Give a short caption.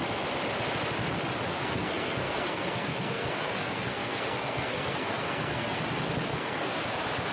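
Massed automatic gunfire from many machine guns firing at once along a shooting line, the shots blurring into one continuous, unbroken roar.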